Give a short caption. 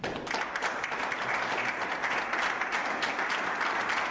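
Audience applauding: dense, steady clapping that starts abruptly a moment in.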